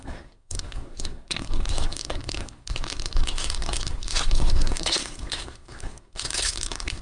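Clear plastic bag and padded paper mailer being handled as a graded card slab is pulled out and unwrapped: irregular crinkling and rustling crackles, with a few brief pauses.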